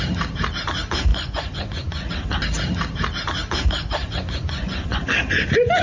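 A cat's paws and claws scuffling and skittering on a wooden floor: an irregular run of scratchy taps and rubs, growing louder near the end, where a brief voice-like pitched sound also comes in.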